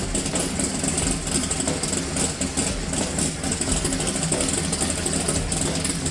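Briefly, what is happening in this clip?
Twin-turbo, alcohol-fuelled LS V8 of a Fox-body Mustang drag car idling steadily.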